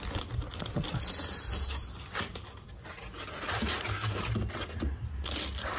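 Plastic wrapping crinkling and rustling as a boxed unit is handled, with cardboard and foam packing shifting and a few light knocks.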